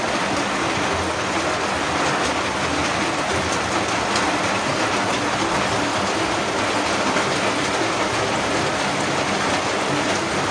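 Steady rain, a continuous even hiss with faint scattered drop ticks.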